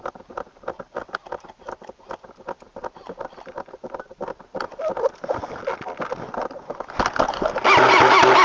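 Snow crunching in a quick irregular patter of small crackles under boots and gear as a player moves through trampled snow. About a second before the end, a loud voice shouts over it.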